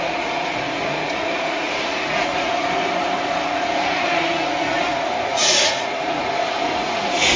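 Large band sawmill running with a steady hum and a constant whine. A short hiss comes about five and a half seconds in, and a louder steady hiss starts near the end.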